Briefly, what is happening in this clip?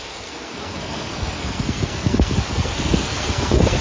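Gusty wind buffeting the phone's microphone in uneven low rumbles.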